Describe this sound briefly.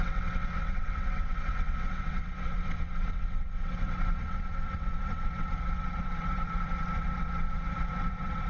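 Honda VFR800 V-TEC's V4 engine running steadily on the move, heard from the bike itself along with the rush of the ride.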